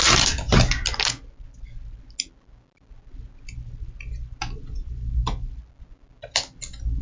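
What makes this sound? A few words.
card pack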